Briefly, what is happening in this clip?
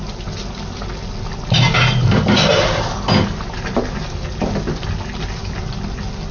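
A glass lid and a wooden spatula knocking and scraping against a nonstick pan as a chicken curry is stirred.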